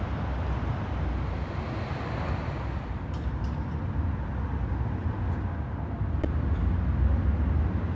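Road traffic: a steady low rumble and hiss of cars passing, with one sharp click about two-thirds of the way through.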